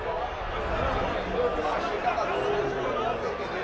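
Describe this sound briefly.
Indistinct voices calling out on and around a football pitch: several people shouting and talking at once at a distance, with no single voice standing out.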